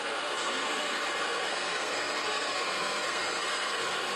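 Spindle of a four-spindle CNC router milling a wood panel: a loud, steady cutting hiss with a faint high whine.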